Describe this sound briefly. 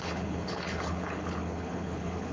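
Sheets of paper being handled as a written page is taken away and a blank one laid in its place.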